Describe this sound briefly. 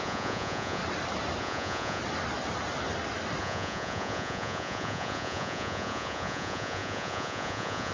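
Fast mountain river rushing over shallow rapids, a steady, unbroken roar of white water.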